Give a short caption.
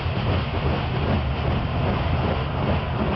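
Loaded covered hopper cars of a grain train rolling past on the rails: a steady, even rumble of wheels on track with no break or change.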